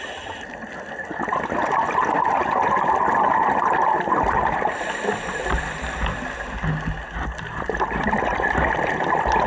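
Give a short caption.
A scuba diver breathing through a regulator underwater.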